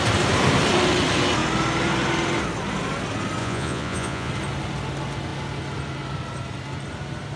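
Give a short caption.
Kioti diesel tractor with a snowblower, running.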